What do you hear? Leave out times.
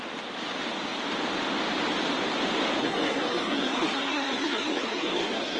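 Steady rushing outdoor noise that swells and eases slowly.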